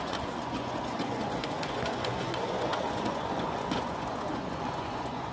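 Garden-scale model train running along outdoor track: a steady rumble of wheels on rail with frequent small clicks.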